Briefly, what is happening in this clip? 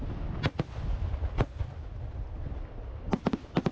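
Aerial firework shells bursting in an irregular series of sharp bangs, some in quick clusters, over a continuous low rumble, with stretches of crackling between the bangs.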